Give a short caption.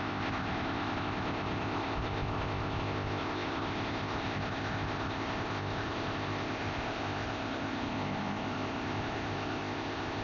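Paramotor engine and propeller running steadily at cruise power in flight, with the airflow rushing past.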